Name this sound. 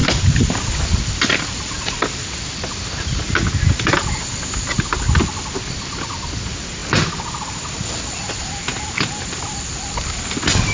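animal calls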